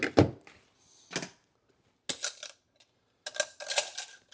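Metal measuring spoons clinking against small glass spice jars as seasonings are scooped out. There are several short bursts of clicks and clatters.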